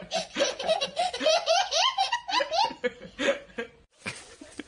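A young child laughing hard, a quick run of high-pitched belly-laugh bursts that breaks off about four seconds in.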